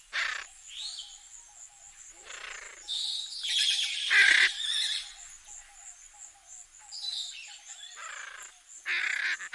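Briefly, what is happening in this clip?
Parrots and macaws giving harsh squawks and screeches, one call after another.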